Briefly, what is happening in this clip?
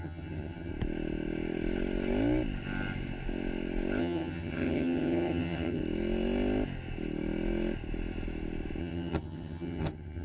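Pitster Pro 160cc pit bike's single-cylinder four-stroke engine under way.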